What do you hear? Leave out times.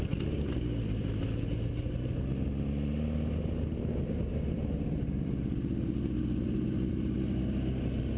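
Suzuki GS850's air-cooled inline-four engine running under way, heard from the rider's seat. The revs rise and fall in pitch several times as the bike accelerates and slows.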